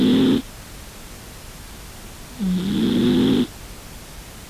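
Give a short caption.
American Shorthair cat snoring in its sleep, recorded right at its face.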